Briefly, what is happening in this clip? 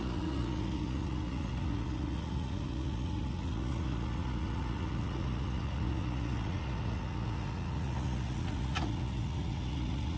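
Case 770EX backhoe loader's diesel engine running steadily under hydraulic load as the arm digs and swings, its pitch wavering with the load. A few faint sharp knocks come through.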